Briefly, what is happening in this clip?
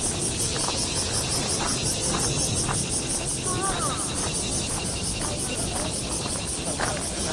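A chorus of cicadas singing in the summer park trees, a high, evenly pulsing buzz that goes on without a break.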